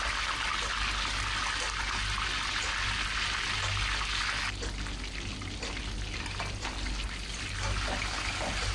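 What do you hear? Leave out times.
Boiled chicken pieces frying in hot oil in a pan, a steady sizzle as they brown.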